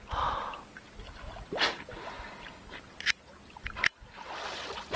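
Water sounds around a kayak: a few short splashing whooshes a couple of seconds apart, the loudest near the end, with a few faint clicks in between.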